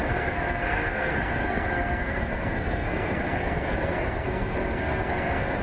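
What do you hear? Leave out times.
HobbyKing Bixler RC plane's electric motor and propeller whining steadily over wind rushing across the nose-mounted camera's microphone.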